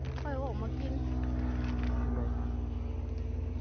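A motor engine running steadily with a low hum, getting a little louder about a second in. Light rustling of palm fronds being pulled by hand comes over it.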